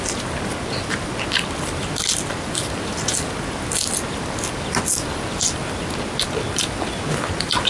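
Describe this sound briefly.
Close, faint chewing and crunching of crisp lettuce and roasted egg, with scattered small crackles and clicks.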